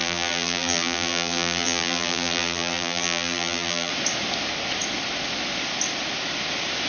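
Ocean surf breaking on jagged lava rocks, a steady wash of noise, with a high, thin chirp repeating about once a second.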